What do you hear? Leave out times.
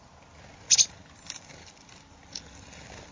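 Outdoor ambience: a low, steady rumble that swells now and then, with scattered short, sharp high-pitched sounds.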